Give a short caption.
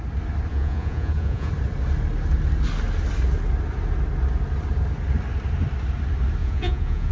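Car driving, heard from inside the cabin with a window open.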